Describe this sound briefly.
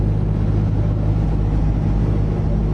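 Cessna 172S's four-cylinder Lycoming engine and propeller droning steadily as heard inside the cabin on final approach.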